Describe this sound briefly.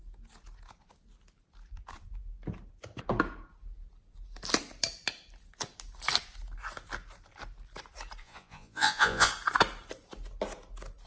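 Hands kneading, poking and stretching soft clay-mixed slime: sticky squelches, little pops and bursts of crackling snaps, with quieter gaps between.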